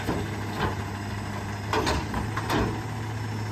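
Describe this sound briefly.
Rear-loader garbage truck's diesel engine idling steadily, with scattered knocks and clatters as trash bags and bins are loaded into the rear hopper.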